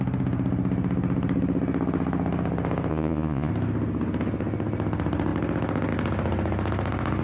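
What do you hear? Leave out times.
Firefighting helicopter flying overhead.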